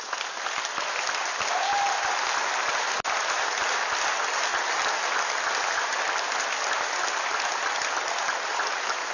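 Large audience applauding: a dense, loud round of clapping that breaks out all at once and keeps going without letting up.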